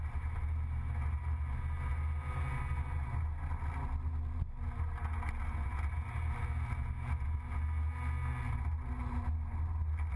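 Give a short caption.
Gilera Runner 180 scooter engine running under way, heard from on board, its note rising and falling with the throttle through the bends.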